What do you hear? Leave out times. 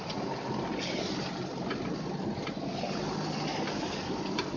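A 4x4 driving slowly along a rutted dirt track: steady engine and tyre rumble, with scattered knocks and rattles as it goes over the ruts.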